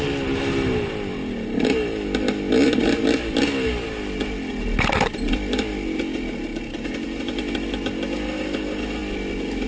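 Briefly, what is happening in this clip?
Off-road vehicle engine revving up and down under load.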